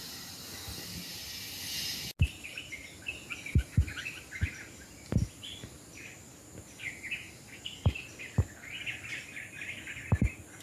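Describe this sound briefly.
Small birds chirping and twittering again and again, with about a dozen scattered short, dull thumps that are louder than the birds.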